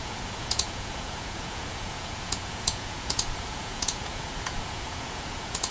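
Light clicking at a computer, about eight sharp clicks spaced irregularly, over a steady low hum of room noise.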